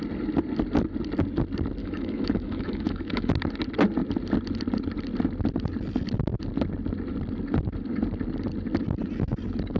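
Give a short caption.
Wind rushing over an action camera's microphone on a bike ridden fast over a rough grass and dirt trail, with frequent rattles and knocks as the bike jolts over bumps.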